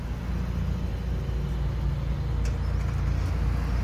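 Steady low rumble of a motor vehicle running, with one light click about two and a half seconds in.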